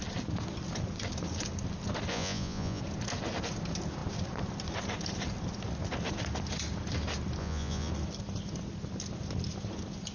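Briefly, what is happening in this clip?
Fire crackling, with irregular sharp pops and snaps over a steady low rumble.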